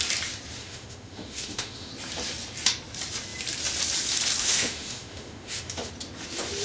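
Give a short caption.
Rustling and handling noise in irregular bursts as hands work a tie around a grafted apple stem.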